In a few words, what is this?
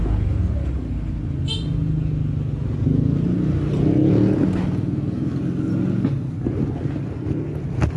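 scooter engine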